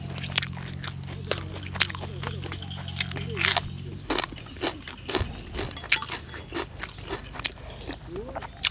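Close-miked, wet chewing and lip-smacking of a man eating bite-sized chunks of raw beef with bitter bile dipping sauce: many irregular sharp mouth clicks. A steady low hum runs under it and stops about halfway through.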